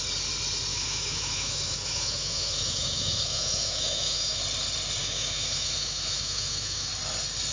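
Pressure-pot sandblaster firing coal slag abrasive from its nozzle onto a steel table: a loud, steady hiss over a low rumble, cutting off abruptly near the end.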